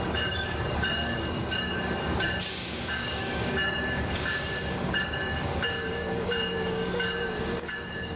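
Metrolink MP36PH3C diesel locomotive running slowly past as it pulls into the station, a steady low rumble with its bell ringing about twice a second. A hiss of air comes about two and a half seconds in, and a steady whine in the last few seconds.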